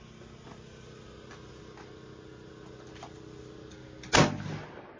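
A steady low hum, then a single loud gunshot about four seconds in, followed by a faint high ringing.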